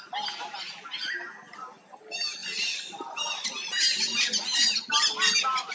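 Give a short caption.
Young long-tailed macaques squealing and screeching.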